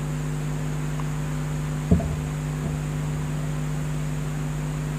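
Steady electrical mains hum over a faint hiss, with one faint short knock about one and a half seconds in.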